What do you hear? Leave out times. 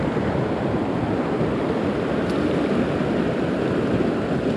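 Mountain stream water rushing steadily over rocks and small riffles.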